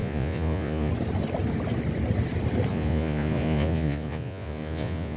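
Wind buffeting the microphone in a steady low rumble, over sea water lapping, with a few faint light clicks.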